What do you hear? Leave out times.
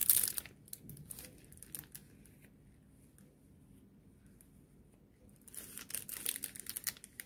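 Clear plastic protective sleeves on makeup brushes crinkling and rustling as gloved hands slide them off the brush heads and pull brushes from a brush roll. Irregular crinkles and rubbing come in bursts, with a couple of sharp clicks standing out.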